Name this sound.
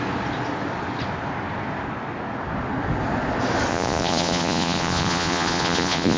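outboard motor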